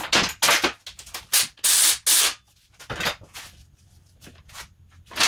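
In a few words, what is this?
hand handling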